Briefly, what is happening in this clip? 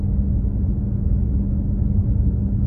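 Container ship's machinery running: a steady low rumble with a constant hum.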